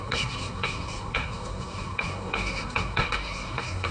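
Chalk writing on a chalkboard: a string of short, sharp, irregular taps and scrapes as the chalk strikes the board, with a faint steady hum underneath.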